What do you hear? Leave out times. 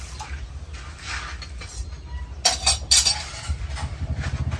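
Light metallic clinks and taps as a forged steel axe head is turned over in the hands.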